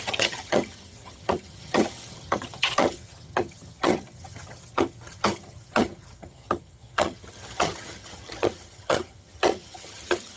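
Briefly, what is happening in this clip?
A hand tool striking bamboo over and over.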